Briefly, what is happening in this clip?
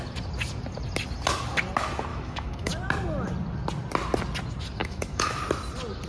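Pickleball paddles striking the plastic ball.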